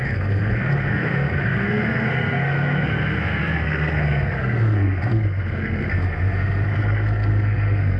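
Honda Foreman ATV's single-cylinder four-stroke engine running as it is ridden, its pitch dipping and rising a few times with the throttle, over a steady hiss.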